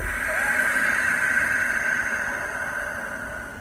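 One long ujjayi exhale: a soft, silky, whistling, raspy breath from the back of the throat, made with the throat narrowed and the mouth shut. It holds steady, then fades away just before the end.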